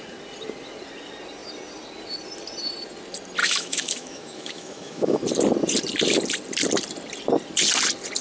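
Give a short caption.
Small, scattered splashes and drips of muddy pool water as a man waist-deep in it works his hands through the water.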